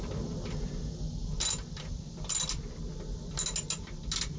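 Ratchet wrench clicking in short bursts about a second apart as a nut on the power steering cooler line is worked loose, over a low steady hum.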